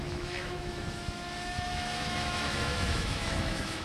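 Goblin 700 radio-controlled helicopter in flight overhead: a steady motor and rotor whine whose pitch rises slightly and eases again, a little louder near the end.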